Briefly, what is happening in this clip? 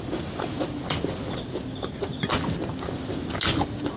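Close-miked eating sounds of a person chewing and biting food.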